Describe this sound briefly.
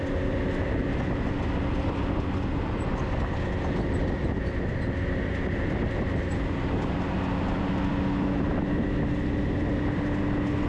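4x4 vehicle driving steadily: a constant engine and drivetrain drone with humming tones that drift slowly up and down in pitch, over heavy rumble.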